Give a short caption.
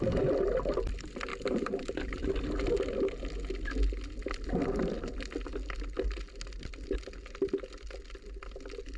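Water sound picked up by a camera just below the surface.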